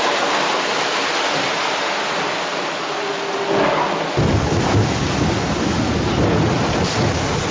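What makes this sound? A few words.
wind and waves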